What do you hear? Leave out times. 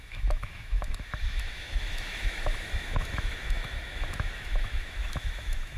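Footsteps crunching on a sand-and-pebble beach, an irregular run of clicks, over wind rumble on the microphone.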